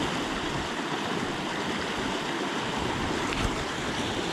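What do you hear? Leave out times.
Steady rushing of a fast, shallow river riffle running over stones.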